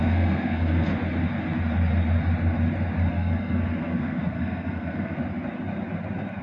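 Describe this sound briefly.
Diesel engines of two Class 73/9 electro-diesel locomotives (MTU V8 engines) running with a steady low hum, fading steadily as the train moves away into the distance.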